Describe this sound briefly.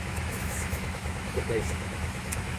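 A steady low motor drone.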